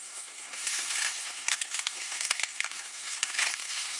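Crackling and rustling of dry plant material, with a quick run of sharp snaps through the middle. A faint steady high-pitched tone runs throughout.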